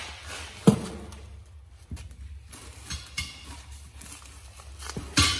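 Hand tire changing on a zero-turn mower wheel. A rubber tire thuds down about a second in. Scuffs and small knocks follow as the tire and rim are handled, then a sharper metallic clank near the end as a steel tire tool is worked against the rim.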